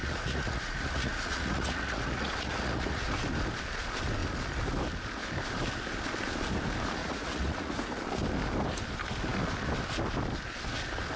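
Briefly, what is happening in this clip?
Wind rushing over the camera microphone, with tyres rolling and crunching over snow and the bike rattling on the bumps as an electric mountain bike rides a snowy track.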